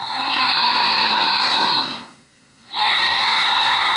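A woman's strong breaths through the nose in a paced breathing exercise: a long inhale of about two seconds, a short pause, then a long exhale.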